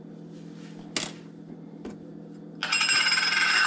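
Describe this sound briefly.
Small clicks and taps of a plastic measuring spoon against a glass spice jar and of jars set on a granite countertop.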